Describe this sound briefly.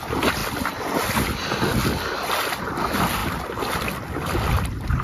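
Wind buffeting the microphone in uneven gusts, with water moving around the boat beneath it.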